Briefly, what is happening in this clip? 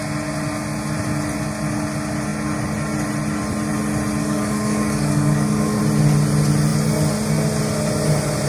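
Self-propelled forage harvester chopping grass silage, with the tractor pulling the trailer alongside: engines running steadily, growing louder as the machines come closer and pass.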